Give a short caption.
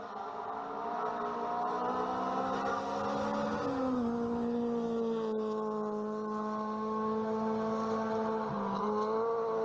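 Rally cars at full throttle on a gravel stage, among them a Honda Civic hatchback, engines revving hard with the pitch climbing and dropping through gear changes as they pass.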